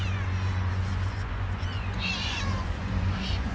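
Calico cat meowing a few times in short, high-pitched mews, the loudest about halfway through, begging for food. A steady low hum runs underneath.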